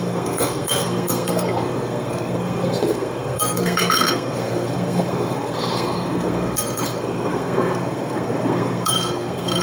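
Metal spoon clinking and scraping against a ceramic bowl as the last of a bowl of noodle soup is scooped up: about ten sharp, scattered clinks, with a short cluster about four seconds in, over a faint steady hum.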